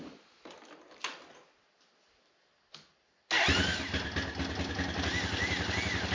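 A click, then a Honda Foreman 450's single-cylinder four-stroke engine is turned over by its freshly rebuilt electric starter about three seconds in, catches at once, and settles into a steady, rhythmic idle. The starter is working again.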